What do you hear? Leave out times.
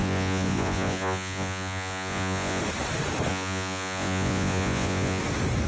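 Steady rushing of Niagara Falls, the falling water and its spray heard close up, with wind buffeting the microphone in low rumbles.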